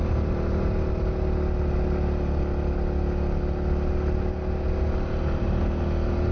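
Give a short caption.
Honda Pop 110i motorcycle's small single-cylinder four-stroke engine running steadily on the road, with wind noise on the microphone.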